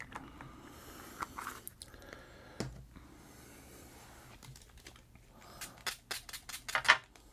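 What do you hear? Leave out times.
Light clicks and taps of a small glass bowl and a jar of paste being handled on a craft mat.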